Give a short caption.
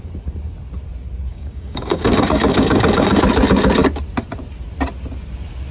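Motor oil glugging out of a tipped-up quart bottle through a makeshift water-bottle funnel into the engine's oil filler.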